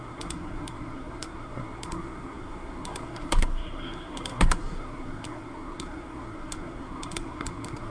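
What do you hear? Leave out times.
Scattered, irregular clicks of a computer mouse and keyboard during on-screen node editing.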